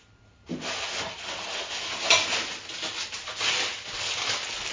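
A sheet of wrapping paper crinkling and rustling as it is unfolded and handled, starting about half a second in.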